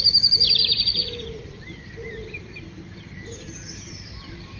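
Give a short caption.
Dawn chorus of songbirds. One nearby bird sings three long songs of fast high trills and rapidly repeated notes, with short pauses between them, over fainter birdsong in the background.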